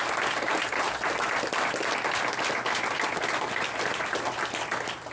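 A room of people applauding: many hands clapping in a dense patter that gradually dies away toward the end.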